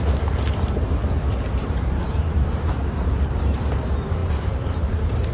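Outdoor ambience at an open beehive: a steady low rumble, with a short, high, cricket-like insect chirp repeating about three times a second and getting louder near the end.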